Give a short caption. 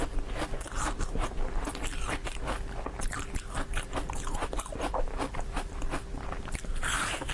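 Close-miked crunching and chewing of a frozen jelly cup. The chewing is steady.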